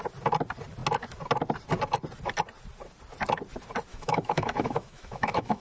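Irregular knocks, taps and scuffs of hands-on plumbing work: a copper tub-spout pipe and its threaded fitting being handled and worked into a drop-ear elbow, a few sharp knocks to the second.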